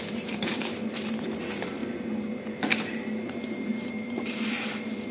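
Newspaper and paper notes crinkling and rustling in short bursts as parrots step on them and pick at them with their beaks, with a sharp click about two and a half seconds in, over a steady low hum.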